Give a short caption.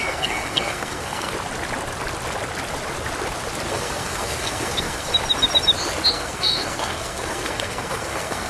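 A steady wash of sea water lapping.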